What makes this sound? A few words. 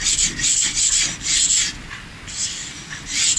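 whetstone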